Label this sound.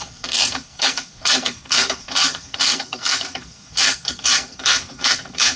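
ratchet wrench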